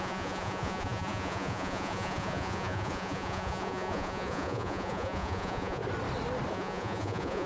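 Rock pigeons cooing, several short low coos in the second half, over a steady background hiss and rumble.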